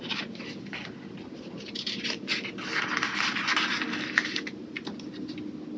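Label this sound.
sticker sheet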